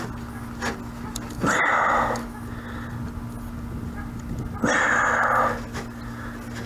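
A man breathing out heavily twice, about three seconds apart, as he strains at hand work, over a faint steady hum.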